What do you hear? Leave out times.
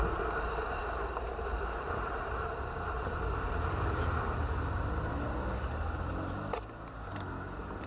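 Wind rushing over the camera's microphone, with tyre noise on asphalt, from a bicycle descending at speed: a steady loud rush with a few faint clicks.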